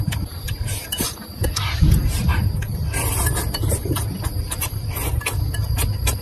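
Close-up mouth sounds of a person slurping and chewing instant noodles: wet slurps and smacks with frequent small clicks, the longest slurp about three seconds in.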